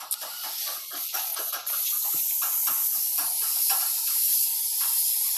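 Gravity-feed compressed-air paint spray gun spraying white paint onto a vehicle's body panel: a loud hiss of air and atomised paint. It comes in short, broken spurts at first, then runs steadily from about one and a half seconds in.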